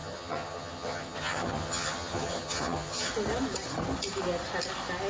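A steel spatula stirring and scraping onions and capsicum through a thickening sauce in a metal wok, with sharp clicks of metal on metal over a frying sizzle, as cornflour slurry is worked in. The scraping strokes get busier and louder about a second in.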